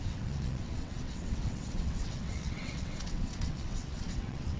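Cloth rubbing polyWatch polishing paste into a scratched acrylic watch crystal with pressure, a soft scratchy rubbing, to polish the scratches out.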